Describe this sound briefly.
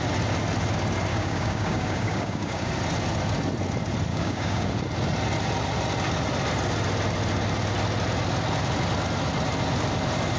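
Heavy diesel engine of earthmoving machinery running steadily.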